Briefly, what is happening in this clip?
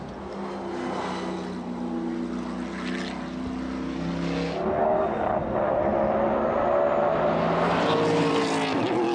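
A string of racing cars at full speed, engines revving high. Early on there are Porsche 911 GT3 Cup cars.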